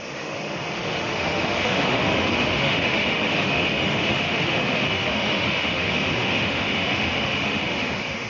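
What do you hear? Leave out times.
Two Tokaido Shinkansen high-speed trains rushing past one after the other.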